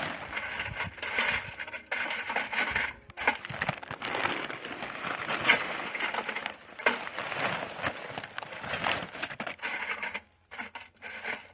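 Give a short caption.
Lump wood charcoal poured from a paper sack into a stainless steel grill pan, the chunks clattering against the metal and each other in several surges.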